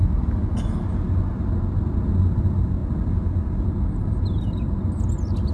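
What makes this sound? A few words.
car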